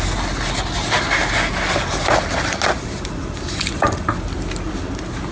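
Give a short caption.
Handling noise as a watch with a metal bracelet is lifted out of its presentation box and the box cushion is taken out.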